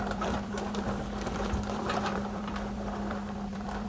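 Coated Rice Chex cereal pieces tumbling out of a plastic zip-top bag onto a baking sheet: scattered light clicks and bag rustling over a steady low hum.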